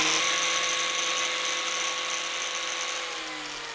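Corded angle grinder running free at full speed with a steady high whine, then switched off about three seconds in and winding down.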